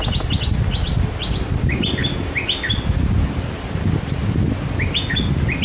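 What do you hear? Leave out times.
Bulbul (the Thai 'nok dok taeng') calling.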